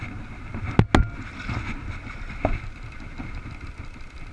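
River water flowing steadily, with two sharp knocks close together about a second in and a softer one near the middle.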